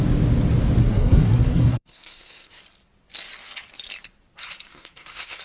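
A steady low rumble that cuts off abruptly about two seconds in. Then hands stir through a pile of plastic Lego bricks: light, scattered clinking and rattling.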